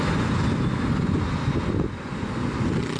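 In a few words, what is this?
jet engine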